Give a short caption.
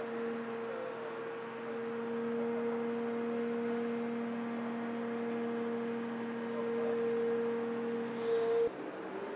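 Cat 336F demolition excavator's C9.3 diesel engine running under load, with a steady hydraulic whine as the long-front boom works.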